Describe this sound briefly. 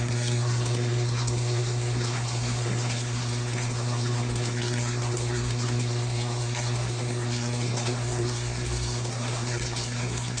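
Aquarium filter running in a turtle tank.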